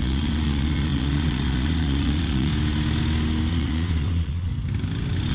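ATV engine idling with a steady hum, its pitch wavering briefly about four seconds in.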